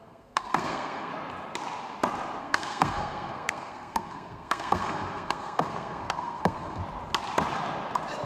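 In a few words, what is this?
handball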